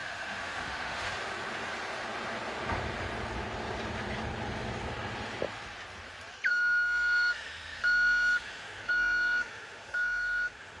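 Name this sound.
wheel loader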